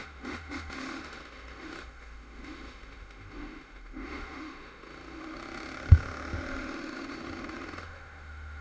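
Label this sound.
dirt bike engine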